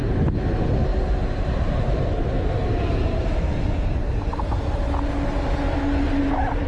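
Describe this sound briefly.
Wind rushing over the microphone of a handlebar-mounted camera on a mountain bike rolling fast downhill on tarmac, a loud steady rumble.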